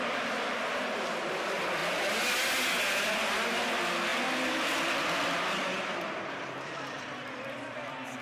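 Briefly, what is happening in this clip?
Two midget race car engines running hard around a dirt oval, their pitch rising and falling as they accelerate down the straights and ease off into the turns.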